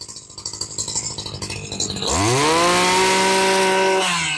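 Small two-stroke Makita brush cutter engine idling roughly, then revved up to full throttle about two seconds in. It holds high revs for about two seconds and drops back toward idle near the end.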